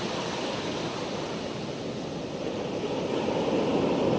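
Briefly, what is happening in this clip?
Sea waves washing, swelling and ebbing in surges, with wind on the microphone.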